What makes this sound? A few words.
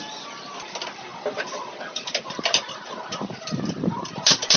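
nail gun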